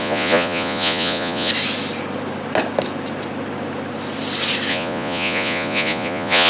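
Avocado oil cooking spray hissing in several short bursts, the last one longer near the end, with a single sharp click a little under three seconds in.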